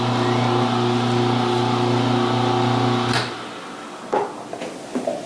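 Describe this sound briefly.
Electric juicer motor running with a steady hum.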